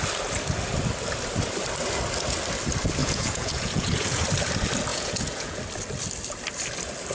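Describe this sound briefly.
Wind buffeting the microphone over the steady wash of sea water against shore rocks.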